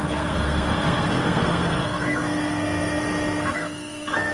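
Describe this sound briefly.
CNC engraving router's spindle cutting into a metal block.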